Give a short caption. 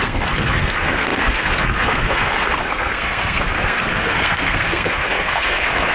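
Wind buffeting the microphone and water rushing along the hull of an outrigger sailing canoe under way.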